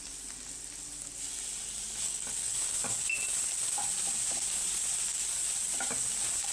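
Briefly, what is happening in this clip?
Small onions and ginger-garlic paste sizzling in hot oil in a non-stick kadai, stirred with a wooden spatula that knocks and scrapes against the pan.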